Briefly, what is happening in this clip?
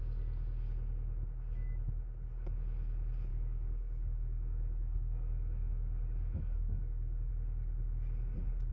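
The engine of a Toyota car with a manual gearbox runs at low revs while the car is in reverse, heard from inside the cabin as a steady low rumble. A few faint clicks come through it.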